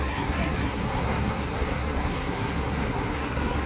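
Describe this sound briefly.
Heavy diesel engine running steadily, a constant low rumble with no revving.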